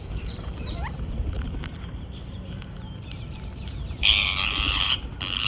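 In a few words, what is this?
parakeet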